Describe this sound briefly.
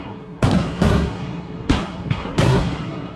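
Fireworks display.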